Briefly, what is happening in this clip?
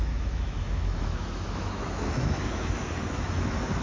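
Steady low rumble of road traffic mixed with a freight train moving away down the line.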